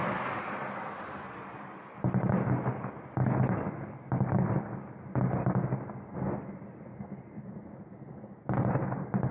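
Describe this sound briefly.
Aerial fireworks shells bursting in a distant display: a dense run of rapid bangs and crackle that fades away.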